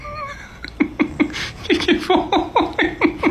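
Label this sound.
laughter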